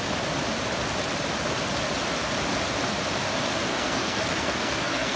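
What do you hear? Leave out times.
Rocky Mountain stream rushing in whitewater over rocks and under fallen logs.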